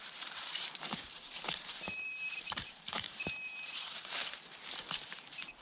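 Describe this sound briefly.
Hand digging with a serrated digging knife: it scrapes and crunches through dry leaf litter and soil in quick irregular strokes.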